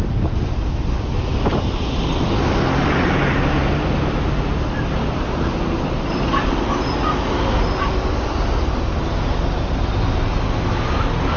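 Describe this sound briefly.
Steady road and wind noise from a car driving along a highway, swelling a few times as other vehicles pass.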